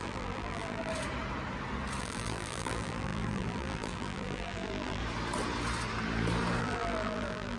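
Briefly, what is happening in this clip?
Tennis ball struck by rackets in a rally on a clay court.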